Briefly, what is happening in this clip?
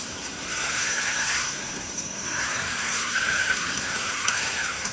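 Electric motor and gearbox of a scale RC crawler whining, the pitch rising and falling with the throttle as it climbs through undergrowth, with several short bursts of brush and twigs scraping against the truck.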